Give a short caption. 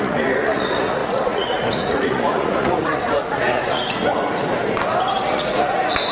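Game sound of basketball in a large gym: a steady mix of voices from the crowd and players, a basketball bouncing on the hardwood floor, and short high squeaks of sneakers, all echoing in the hall.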